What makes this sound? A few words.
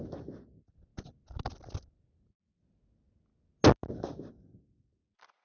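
rifle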